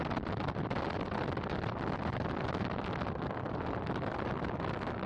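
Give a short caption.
Steady rush of wind on the microphone of a camera mounted on a hang glider in flight.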